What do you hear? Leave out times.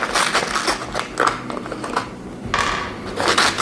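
Plastic hardware bags being handled and rummaged through for screws, crinkling in irregular bursts.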